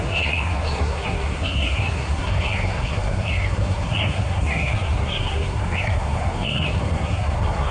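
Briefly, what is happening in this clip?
Outdoor ambience of many small birds chirping and calling in short, quick notes throughout, over a steady low rumble.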